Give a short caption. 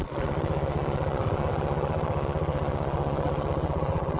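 Coleman RT200 minibike's single-cylinder 200cc four-stroke engine running at a steady throttle while riding.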